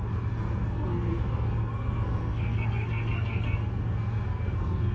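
Steady low engine drone with rumble, unchanging throughout. A bird's quick trill of about six notes comes near the middle.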